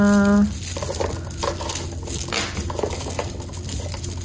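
Costume-jewelry chain necklaces and faux-pearl strands being handled and pulled apart on a cloth: light rustling with scattered small clicks and clinks of metal links, one sharper click about two and a half seconds in.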